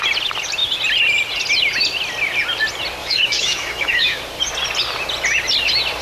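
A faint chorus of small birds chirping, many quick overlapping calls with no pause, as a morning ambience.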